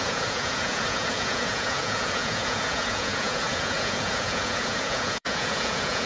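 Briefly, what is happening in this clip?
Small waterfall cascading over boulders into a stream pool: a steady rushing of water.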